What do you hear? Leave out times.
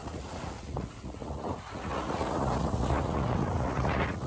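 Wind buffeting the microphone of a camera carried downhill on skis, mixed with the hiss and scrape of skis sliding over firm, groomed snow.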